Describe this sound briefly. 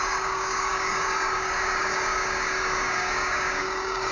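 Handheld power saw running steadily under load, cutting through a metal hurricane bracket fixed to a wooden deck board.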